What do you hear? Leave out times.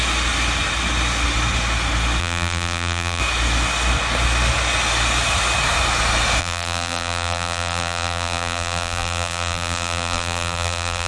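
Zetor 9540 Turbo tractor's four-cylinder turbo diesel running steadily under load while pulling a disc-harrow seed drill, a deep drone with a steady high whine over it. It grows gradually louder as the tractor comes closer.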